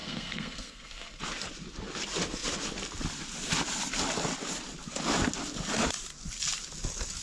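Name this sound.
digging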